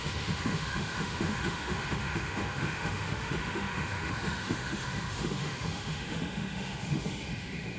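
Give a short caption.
Saddle-tank steam locomotive and its coaches rolling across a road level crossing: wheels knocking and clattering over the rail joints.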